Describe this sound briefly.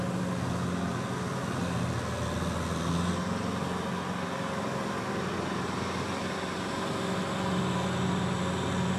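Kubota farm tractor's diesel engine running steadily as it pulls a rotary tiller through a flooded rice paddy.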